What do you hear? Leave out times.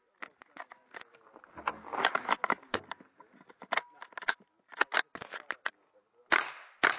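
.22 rimfire rifle firing in strings of sharp shots.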